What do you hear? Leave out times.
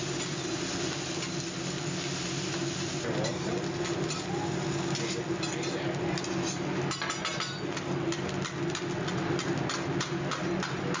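Fried rice sizzling on a hot steel teppanyaki griddle while a metal spatula scrapes and taps against the cooking surface.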